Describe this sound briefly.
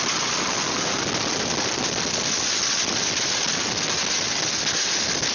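GCI wooden roller coaster train running at speed over its track, under loud, steady wind rushing over a phone microphone.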